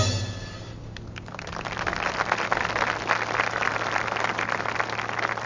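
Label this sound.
crowd applause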